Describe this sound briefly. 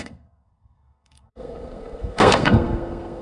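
Heritage Rough Rider single-action .22 rimfire revolver firing.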